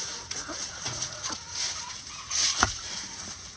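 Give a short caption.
Backyard chicken flock clucking and calling.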